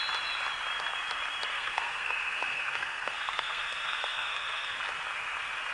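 Audience applauding steadily, a dense patter of hand claps, with a few faint high steady tones held over it for a second or two at a time.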